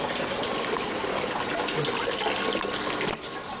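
Steady rushing noise of running or falling water, cut off by a sharp click about three seconds in, after which it is much quieter. A man's voice starts right at the end.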